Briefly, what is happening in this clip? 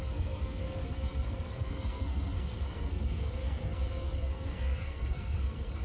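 A train passing through a station.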